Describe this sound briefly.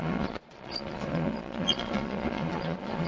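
Doosan DX55 mini excavator's diesel engine running steadily at working speed as the machine digs, with scattered light clicks and knocks.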